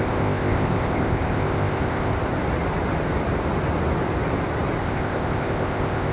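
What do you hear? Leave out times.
Steady rush of flowing river water, an even noise with no separate splashes or breaks.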